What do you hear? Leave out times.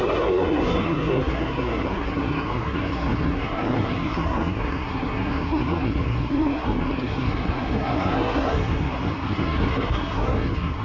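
Riding an e-bike on a wet road: wind rushing over the camera microphone and tyre noise, with a steady whine from the Trek Powerfly 4's mid-drive motor under pedal assist.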